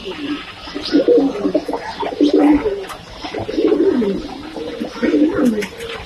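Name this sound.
pigeon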